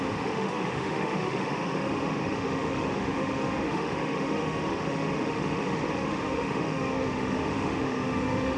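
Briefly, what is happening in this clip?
Diesel engine of a JCB backhoe loader running steadily, its pitch wavering slightly as the backhoe digs and swings loads.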